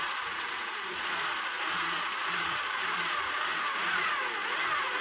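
Electric hand drill running with a small bit, boring into the wooden body of a phin. It drills a row of close-set holes along a marked circle. The motor's whine repeatedly slides down in pitch as the bit bites and jumps back up.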